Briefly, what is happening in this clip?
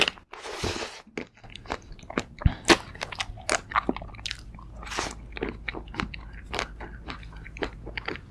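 A person biting and chewing a pink dessert, with an irregular run of sharp crunches.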